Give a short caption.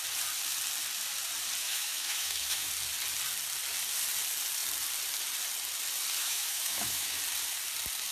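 Cooked quinoa stir-frying in oil in a pan: a steady sizzle, with the spatula stirring and turning it.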